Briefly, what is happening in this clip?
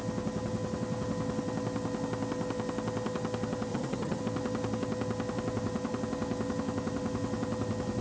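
Steady aircraft cabin noise: an engine drone with a constant whine and a fast, even pulsing, unchanging throughout.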